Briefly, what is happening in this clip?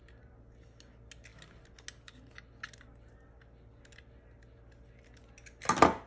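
Utility knife cutting the rubber jacket of a power cable: faint, scattered scrapes and small clicks of the blade on the cord.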